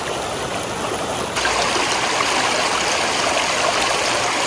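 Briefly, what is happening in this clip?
Shallow stream running over rocks: a steady rush of water.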